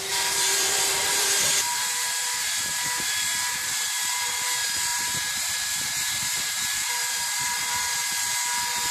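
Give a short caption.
Electric drill spinning a Tercoo rotating stripping disc against a boat hull, grinding off old tar: a steady motor whine over a scraping hiss.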